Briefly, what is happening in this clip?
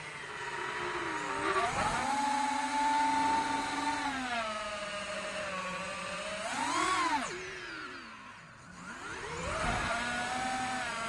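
5-inch FPV quadcopter's brushless motors and props whining, the pitch sweeping up and down with the throttle.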